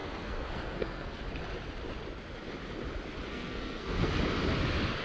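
Ocean surf washing onto a beach, with wind buffeting the microphone; the surf swells louder about four seconds in.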